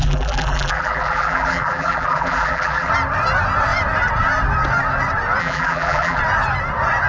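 A large flock of geese honking, with many overlapping calls forming a continuous chorus from about half a second in. Just before that there are a few steps crunching through dry brush and leaves.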